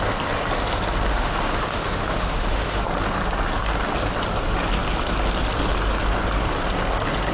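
A pan of misua noodle and vegetable soup simmering on the hob: a steady, faint bubbling with small scattered pops.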